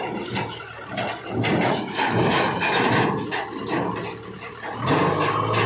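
Diesel engines running: a tractor pulling away with its raised tipping trolley, and a JCB 3DX backhoe loader working beside it. The engine sound swells about four and a half seconds in.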